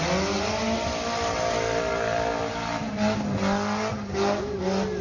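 Pickup truck engine revving hard and held at high revs, dipping briefly and climbing again about three seconds in, as the truck sets off on a dirt tough-truck course.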